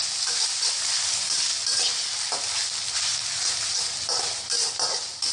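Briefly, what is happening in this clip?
Chopped chillies sizzling in hot oil in a wok.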